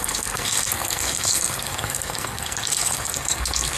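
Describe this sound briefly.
Donut dough frying in hot oil.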